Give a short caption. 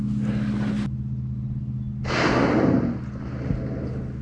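A steady low hum runs throughout.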